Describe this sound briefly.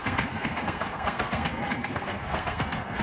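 Passing train's wheels rumbling and knocking on the rails in a steady, unbroken clatter.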